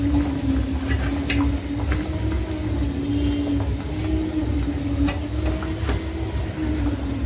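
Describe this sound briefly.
Fish curry broth boiling in a pan on a gas stove as fried fish pieces are slipped in by hand, with a few light clicks. A steady low hum runs underneath.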